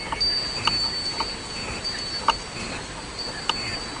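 Japanese wind chimes (furin) ringing in the breeze: several separate light strikes over a high, lingering ring.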